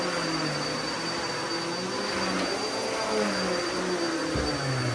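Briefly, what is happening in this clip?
Upright vacuum cleaner running on carpet: a steady rush of suction with a constant high whine, and a lower motor hum that wavers up and down in pitch as the machine is pushed back and forth.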